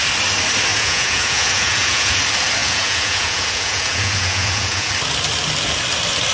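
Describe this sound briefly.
HO-scale model trains running on a DC analog layout: the locomotive motors whir and the wheels roll along the track with a steady hiss.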